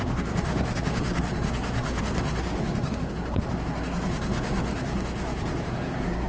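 Coloured pencil scratching back and forth on a paper page as letters are coloured in. A single sharp click about halfway through.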